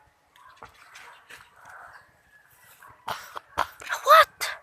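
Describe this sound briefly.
Sandal footsteps and scuffs on concrete, with sharp clicks.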